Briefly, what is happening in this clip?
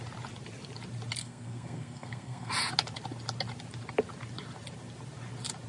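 Scattered light clicks and taps of tableware and packaging being handled around a cake.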